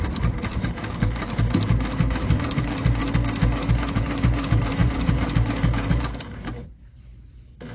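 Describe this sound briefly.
Juki TL18 QVP straight-stitch sewing machine running at a steady, rapid stitch, sewing bias binding through both layers of a quilted piece via a double-fold bias binder attachment.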